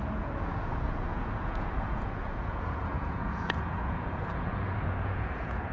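Steady outdoor rumble and hiss, with a single sharp click about three and a half seconds in.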